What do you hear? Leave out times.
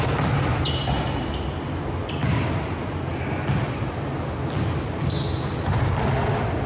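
Volleyballs being set and spiked, several sharp slaps and bounces of the ball on a hardwood gym floor, with a few short high sneaker squeaks between them.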